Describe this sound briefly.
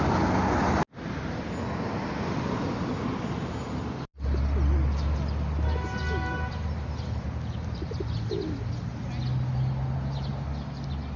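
City park ambience: a low steady hum of road traffic, with pigeons cooing a few times and small birds chirping.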